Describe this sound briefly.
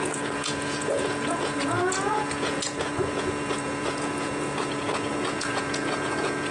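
A person eating close to the microphone: chewing and lip-smacking with many sharp, irregular wet clicks, over a steady electrical hum.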